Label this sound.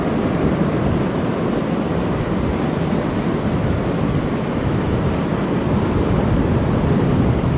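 ocean waves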